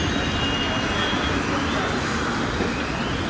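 Steady city street noise: a low traffic rumble with vehicles passing close by.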